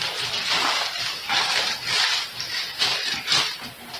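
Clear plastic packaging crinkling and rustling in irregular bursts as it is pulled open and off a packaged item.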